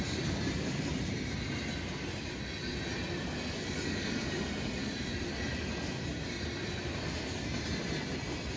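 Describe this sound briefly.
Freight train of boxcars and a covered hopper rolling steadily past close by: a continuous rumble and clatter of steel wheels over the rail joints, with a faint thin squeal from the wheels.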